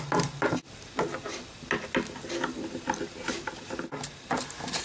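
Small plastic toy figures tapping and knocking on a hard surface as they are moved by hand: a quick run of clicks at the start, then scattered single taps.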